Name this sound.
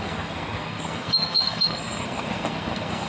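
bird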